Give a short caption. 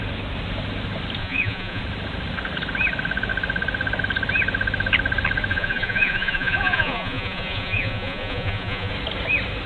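Wild animal calls.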